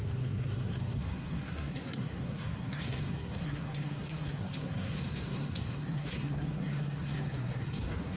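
Baby macaques chewing and gnawing on grilled chicken wings, with scattered small wet clicks and smacks over a low steady hum.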